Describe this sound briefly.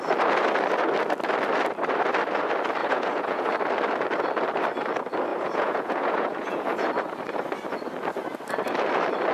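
Steady wind rushing over the microphone on the open deck of a moving harbour cruise boat, mixed with the boat's running and water noise.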